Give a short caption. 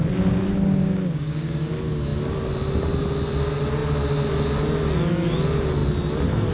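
Huanqi H899b quadcopter's electric motors and propellers whining, picked up by the GoPro mounted on the airframe.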